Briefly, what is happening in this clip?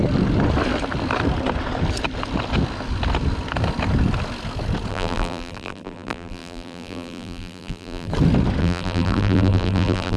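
Wind rushing over a GoPro's microphone and knobby tyres rolling on a packed-dirt trail as a mountain bike descends at speed, with a few sharp clicks and rattles from the bike.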